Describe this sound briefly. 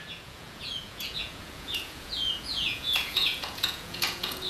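Small two-stroke grass-trimmer engine, fitted with a mini chainsaw carburettor, being pull-started: a quick series of recoil-starter pulls, each a short rasp of the engine cranking over.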